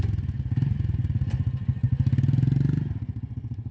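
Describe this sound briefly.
Single-cylinder commuter motorcycle engine starting at once.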